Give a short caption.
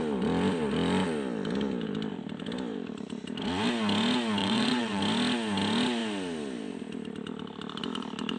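Craftsman two-stroke chainsaw cutting into a large white pine log, its engine note dipping and recovering over and over as the chain works through the wood.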